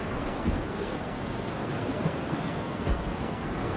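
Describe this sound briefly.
Whitewater rapids rushing around a kayak: a steady, dense rush of churning water close to the boat, with a few brief sharper splashes as the paddle strikes the water.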